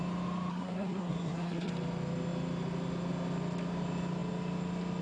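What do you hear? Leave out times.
The Detroit Diesel 6V92TA two-stroke V6 diesel of a 1994 New Flyer D40 bus, heard from inside the cabin.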